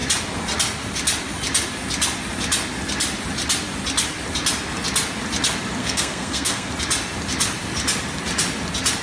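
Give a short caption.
Automatic stand-up zipper bag making machine running at high speed.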